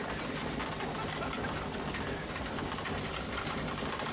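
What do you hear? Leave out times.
Steady hissing noise of a van driving over a snowy road, heard through its open rear doors.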